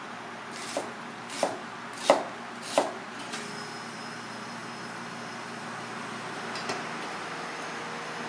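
Chef's knife slicing an onion on a plastic cutting board: four chops about two-thirds of a second apart, the third the loudest, then the cutting stops and only a steady background hiss remains.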